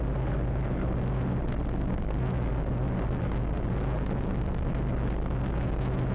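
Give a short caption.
Loud, steady wind buffeting and tyre rumble on a bicycle-mounted camera's microphone while riding on asphalt.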